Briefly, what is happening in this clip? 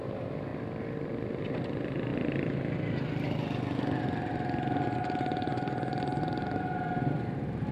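Motor vehicle engines, motorcycles and a car, running over the level crossing against the low rumble of an approaching diesel train.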